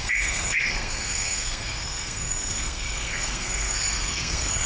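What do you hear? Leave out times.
Insects trilling steadily at a high pitch.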